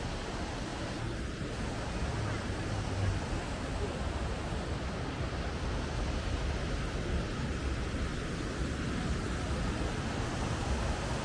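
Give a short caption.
Waterfall rushing with a loud, steady, even wash of falling water that does not change.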